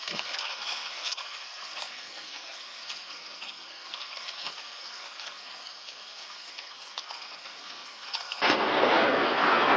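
Hail and rain pelting down, picked up by a Nest outdoor security camera's microphone: a steady hiss with many small clicks of hailstones striking. About three-quarters of the way through it abruptly becomes much louder and denser.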